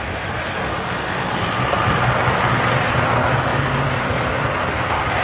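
Heljan OO gauge Class 25 model diesel locomotive and its coaches running past on the layout track: a steady drone and rail noise that grows louder about one and a half seconds in as the train passes close.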